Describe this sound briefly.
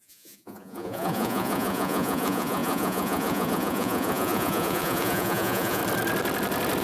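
Bernina sewing machine stitching through a layered quilt: a rapid, even needle clatter over a steady motor whine.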